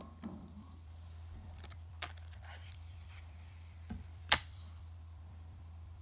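Handling noise as the paper screen cover is peeled off a new iPhone 12 Pro Max: a few light clicks, a short paper rustle about two and a half seconds in, and one sharp click just before four and a half seconds in, the loudest sound, over a steady low hum.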